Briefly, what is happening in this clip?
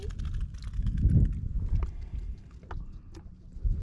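Wind buffeting the microphone in uneven gusts, with a few faint clicks.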